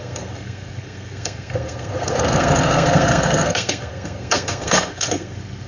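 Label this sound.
sewing machine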